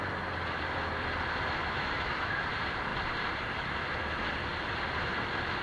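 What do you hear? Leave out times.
Honda PCX scooter's single-cylinder engine being ridden.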